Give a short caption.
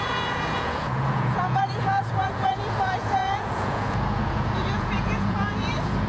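Busy street traffic with a bus engine running low and steady.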